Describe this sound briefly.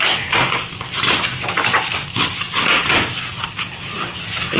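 Pages of a book being flipped by hand: a quick, irregular run of soft paper flicks and rustles.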